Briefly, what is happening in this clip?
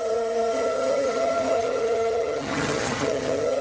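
Steam whistle blowing in long held blasts over a hiss of steam: first one low note.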